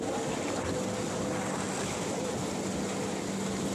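Wind on the microphone and river water lapping, with a faint steady drone under it that comes in about a second in.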